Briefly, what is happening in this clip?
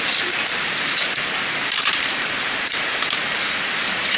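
Hollow green bamboo poles clacking and knocking against one another and against the bamboo frame as they are laid side by side to form a table top: a long run of sharp, irregular knocks.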